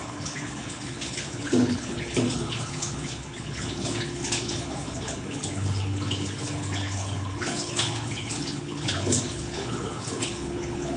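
Tap water running into a kitchen sink while something is rinsed under it by hand, with scattered clinks and knocks against the sink.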